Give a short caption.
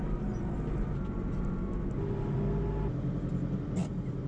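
Hürlimann tractor's diesel engine running under load, heard from inside the cab with a few rattles.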